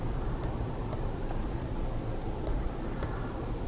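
Typing on a computer keyboard: a scattered run of light key clicks over a steady low background hum.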